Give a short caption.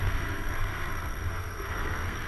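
Wind rumbling over a bike-mounted action camera's microphone, with tyre noise on tarmac as a mountain bike rolls along a paved road.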